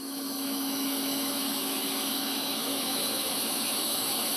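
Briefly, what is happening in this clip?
HDPE pipe extrusion line running: steady machine hum and motor noise.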